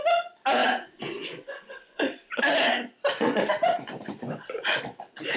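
A boy gagging and coughing in short bursts as he puts his hand into a bowl of cold mushy food, mixed with laughter.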